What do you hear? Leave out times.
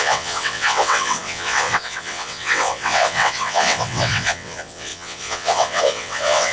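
Dry red sand-cement chunk crumbling and crunching in the hands, its grit and dust falling into a bowl of water: a dense run of small crackles over a gritty hiss.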